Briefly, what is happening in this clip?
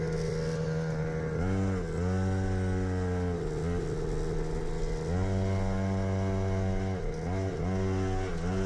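Chinese pocket minibike's small engine running while being ridden, holding a steady note with its pitch rising and falling several times as the throttle is opened and closed.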